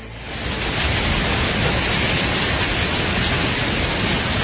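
Heavy downpour: the dense, steady hiss of torrential rain, which fades up within the first second and then holds steady.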